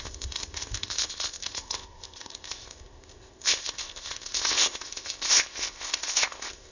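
A foil trading-card pack of Panini Playoff football cards crinkling and tearing as it is opened by hand. It goes in a run of rustling bursts, with several louder crinkles from about three and a half seconds in.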